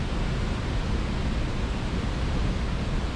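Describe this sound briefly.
Steady roar of Niagara's Horseshoe Falls heard up close: an unbroken rush of falling water, heaviest in the low range.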